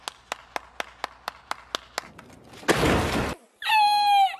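One person's slow hand-clapping, about four claps a second, stopping a little over two seconds in. Then comes a short, loud, noisy burst, and after it a high, held voice-like tone that falls slightly at its end.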